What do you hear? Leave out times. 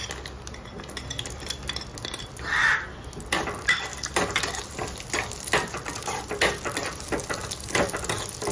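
Cashew nuts and raisins frying in hot ghee in an aluminium kadai.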